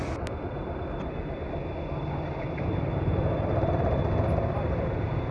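A motorcycle engine idling with a steady low rumble that swells a little about halfway through. A faint, thin, steady high tone sits above it.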